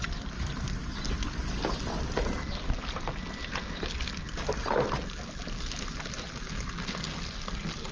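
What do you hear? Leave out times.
Outdoor cooking sounds: short clinks and knocks of a metal ladle against pots and plastic basins and water splashing and pouring, over a steady low wind rumble.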